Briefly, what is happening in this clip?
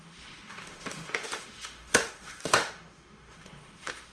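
Cardboard cracker box being torn open.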